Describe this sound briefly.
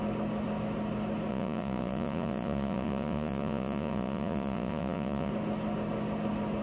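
A steady room hum from some running machine: one strong low constant tone with fainter steady tones above it, unchanging throughout.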